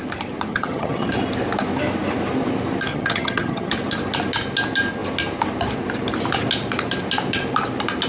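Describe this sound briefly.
A metal spoon stirring a thick, wet spice paste in a ceramic bowl: a steady scraping with frequent irregular clinks of metal against china.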